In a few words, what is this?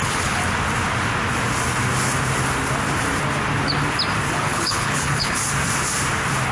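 bird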